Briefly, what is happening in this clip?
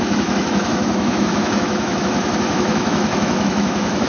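Homemade rice milling machine running steadily, its small engine driving the mill as milled rice pours from the chute into a metal bucket.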